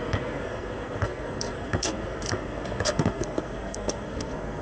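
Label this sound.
basketball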